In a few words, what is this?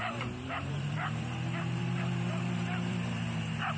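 dog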